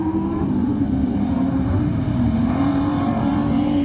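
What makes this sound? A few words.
race car engine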